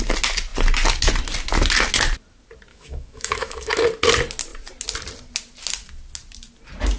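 Thin plastic slime package crinkling as it is squeezed to push the slime out. About two and a half seconds in the crinkling stops abruptly, leaving quieter scattered crackles as the slime is handled.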